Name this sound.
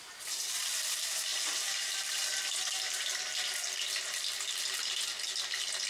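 frying oil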